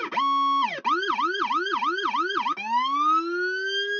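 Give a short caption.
Powercall Jack Hammer siren cycling through its tones.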